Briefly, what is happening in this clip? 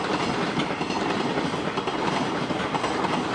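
A long freight train of container flatcars rolling past: a steady rumble of wheels on rail with a rhythmic clickety-clack over the rail joints.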